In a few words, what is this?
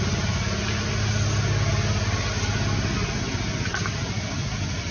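motor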